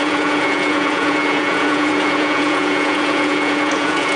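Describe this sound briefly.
Electric meat grinder running steadily with an even, constant hum, grinding meat and pushing the mince out through its grinding plate.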